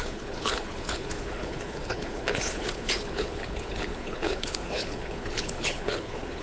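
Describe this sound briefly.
Close-miked chewing and lip-smacking on sticky braised pork tail: wet mouth clicks and smacks over a dense, steady chewing noise.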